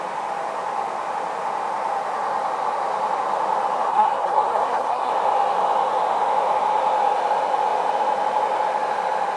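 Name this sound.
model train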